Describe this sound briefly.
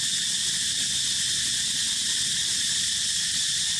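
A dense insect chorus: a loud, shrill drone held at several pitches at once, without a break.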